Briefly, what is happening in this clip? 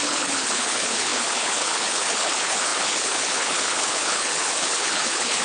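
Waterfall plunging into a pool below, a steady unbroken rush of falling water.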